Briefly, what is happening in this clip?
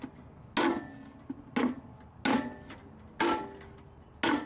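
Hammer blows on a wooden board laid over a new grease seal, driving the seal evenly into a semi-truck wheel hub's bore.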